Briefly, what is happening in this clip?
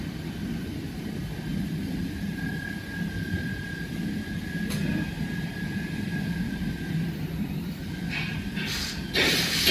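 Fiber laser cutting machine running: a steady low hum with a thin high whine as the cutting head moves.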